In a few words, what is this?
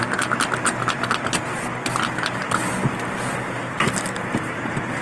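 paper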